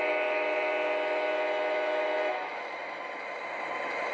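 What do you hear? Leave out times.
MTH Rail King ES44AC O gauge model diesel locomotive's onboard sound system playing a steady diesel engine rumble.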